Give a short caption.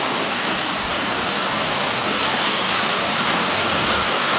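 Mountain stream rushing over rocks in a small cascade.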